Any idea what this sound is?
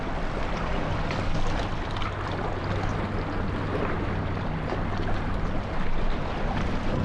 Soundscapes > Nature
The Normandy sea 2
English Channel sea from normandie, Granville. Recorded on December 31, 2025 with Stogie's microfon in a ZOOM F3.